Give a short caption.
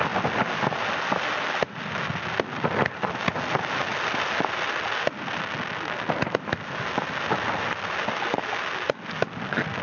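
Aerial fireworks display: shells bursting with many sharp bangs in quick succession, one after another without a break.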